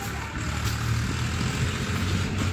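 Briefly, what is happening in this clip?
A motor vehicle engine running steadily: a low hum over outdoor street noise.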